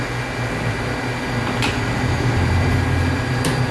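Low steady hum of an Atlas Omega II traction elevator at the landing, with a sharp click about two seconds in and two more clicks near the end as the swing landing door's handle and latch are worked.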